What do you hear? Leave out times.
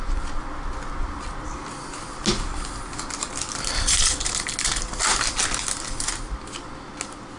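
Trading-card pack wrappers being torn open and crinkled by hand, with several sharp rips among the crackle of wrapper and cards being handled.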